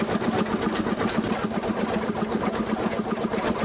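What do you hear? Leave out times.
Three-cylinder Callesen 427 CO engine of a veteran boat running steadily, with an even, rapid beat.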